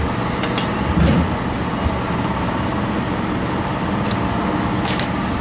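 Light knocks and clicks of small plastic items being picked up and set down on a granite countertop while it is wiped with a cloth, the heaviest knock about a second in, over a steady background hum.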